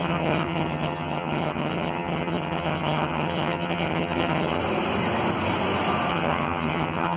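Cabin noise inside a Volvo B9SALF low-floor city bus under way: its Volvo D9A diesel engine running, mixed with steady road noise.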